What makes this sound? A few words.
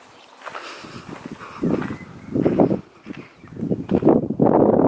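footsteps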